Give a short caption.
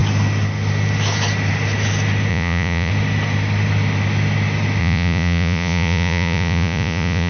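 Tractor and sugar beet harvester running steadily under load, a constant low engine drone with a faint steady high whine, heard from inside the tractor cab.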